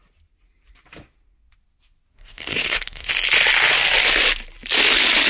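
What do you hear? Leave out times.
Red Velcro (hook-and-loop) strips being peeled apart by hand with a rasping rip.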